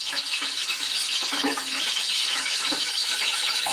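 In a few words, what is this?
frying oil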